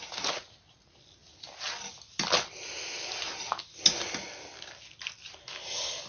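Handling noise of gloved hands working a hot glue gun and a small metal embellishment: scattered clicks, taps and rustles, the sharpest about two and three and a half seconds in, with a brief pitched hum near the end.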